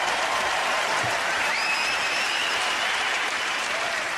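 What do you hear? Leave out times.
Large concert audience applauding.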